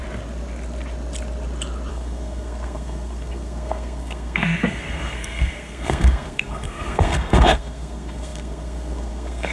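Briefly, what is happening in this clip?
Close-up eating and food-handling noises.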